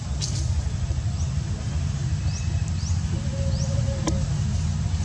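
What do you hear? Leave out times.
Outdoor forest ambience.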